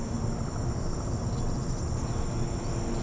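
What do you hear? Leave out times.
Insects chirring in one continuous high-pitched drone, over a low, even background noise.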